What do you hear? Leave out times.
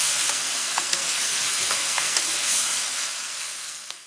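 Garlic cloves and walnuts sizzling in a frying pan of soy-based glaze as a spatula stirs them, with light ticks of the spatula against the pan now and then.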